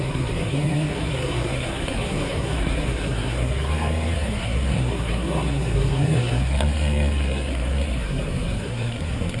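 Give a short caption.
Off-road 4WD's engine running at low revs as it crawls over a rough rocky track, with the body and load rattling and clicking over the bumps.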